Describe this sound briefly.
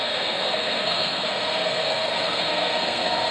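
Class 66 diesel locomotives with their EMD two-stroke V12 engines working under power: a loud, steady engine and turbocharger noise with a few even whining tones.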